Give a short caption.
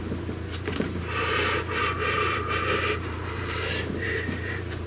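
Paintbrush scrubbing and dabbing oil paint onto a 3 mm MDF panel.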